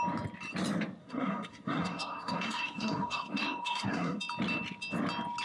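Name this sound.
hammer on anvil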